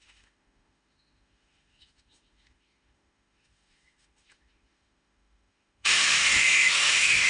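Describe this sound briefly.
Near quiet with faint high bird chirps and a few soft handling clicks.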